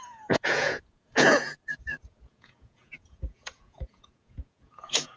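Mostly quiet, with a few short chuckles and breaths and some faint small ticks. Near the end a lighter is struck with one sharp click to light a cigarette.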